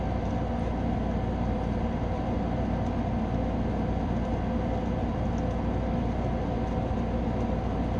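A steady mechanical drone with a constant low rumble beneath it, holding the same level without any sudden sounds.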